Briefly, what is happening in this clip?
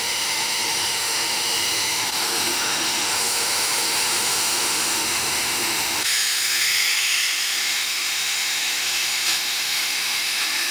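Angle grinder with a thin cutoff wheel cutting through steel plate: a steady, continuous grinding whine with a hiss.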